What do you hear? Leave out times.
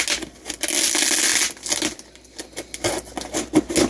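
Packing tape and plastic wrap on a cardboard shipping box being cut and torn open with a small knife.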